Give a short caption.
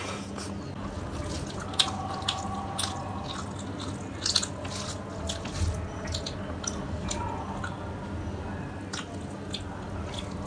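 Fingers squishing and mixing curry-soaked rice on a plate: many small, irregular wet clicks and squelches, over a faint steady low hum.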